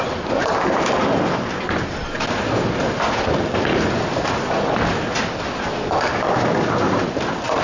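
Bowling alley din: balls rolling down the lanes and repeated knocks and clatters of balls hitting pins, over indistinct voices.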